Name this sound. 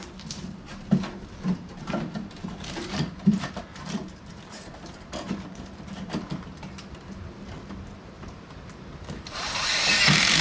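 drill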